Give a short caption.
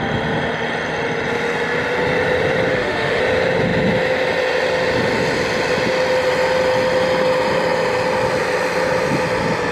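Kubota M6040SU tractor's diesel engine working hard under load, its pitch sagging and recovering several times, as the rear rotavator churns through deep mud and water.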